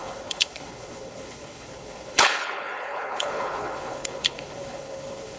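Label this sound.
revolver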